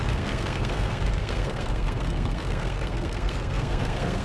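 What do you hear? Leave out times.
Land Rover Freelander 2 driving at about 30 mph, heard inside the cabin: a steady low rumble of engine and tyre noise.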